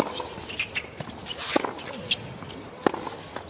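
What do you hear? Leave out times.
Tennis rally on a hard court.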